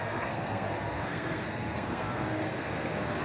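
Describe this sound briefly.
Outdoor background noise with birds calling and a steady low hum like a distant engine.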